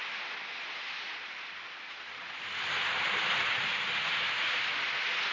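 Sea surf: waves breaking and washing up a sandy beach, a steady rushing that swells louder about two and a half seconds in.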